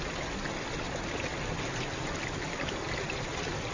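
Shallow running water trickling over stones, with light splashing as a green bamboo tube is dipped and rinsed in it.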